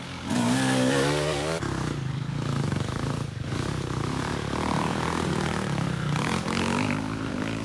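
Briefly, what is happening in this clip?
Off-road motorcycle engines running and revving.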